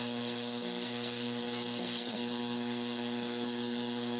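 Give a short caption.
Speaker driven by a freshly powered TDA7052 mini amplifier board giving a steady mains hum.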